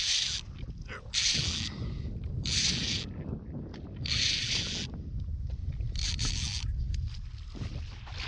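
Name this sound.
fishing reel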